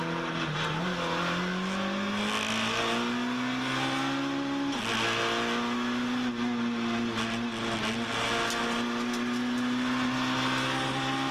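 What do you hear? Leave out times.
Citroën rally car's engine heard from inside the cabin under hard acceleration.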